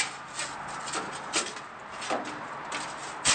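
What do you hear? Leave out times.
A series of short, irregular metal scrapes and clanks on a smoker's expanded-metal cooking grate, about eight in all.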